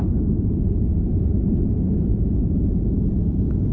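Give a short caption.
Steady, loud, low rumble inside the cabin of a Boeing 737: engine and rolling noise as the airliner moves along the runway after landing.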